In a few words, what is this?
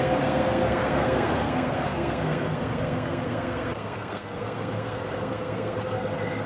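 siren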